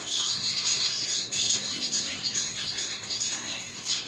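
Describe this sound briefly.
Zebra finches in breeding cages chirping, many short high calls overlapping in a busy chatter.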